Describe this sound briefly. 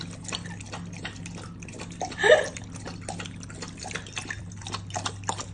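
A hairless cat lapping water from a ceramic bowl: a quick, irregular run of small wet laps and drips.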